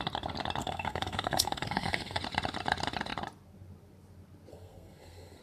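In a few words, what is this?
bong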